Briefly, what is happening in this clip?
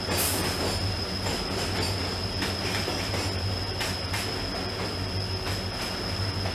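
Train wheels squealing in one long, steady high note over a deep rolling rumble. This is flange squeal, the sign of the wheels grinding round a tight curve of the mountain line.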